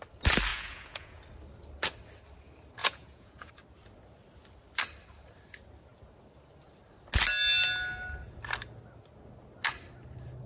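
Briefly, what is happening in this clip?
Two shots from a Winchester Wildcat .22LR semi-auto rifle firing unsuppressed CCI Quiet low-velocity rounds, each a short sharp crack.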